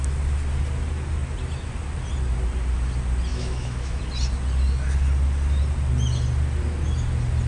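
Scattered short bird chirps over a steady low rumble.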